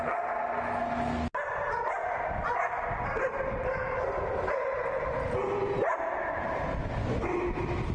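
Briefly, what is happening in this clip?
Many dogs barking and yipping over one another, continuously, as a pack plays together.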